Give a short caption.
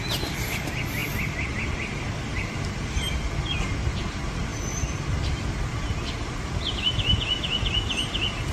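Outdoor ambience: a steady low background rumble with small birds chirping in short rapid trills now and then. A few sharp clicks stand out.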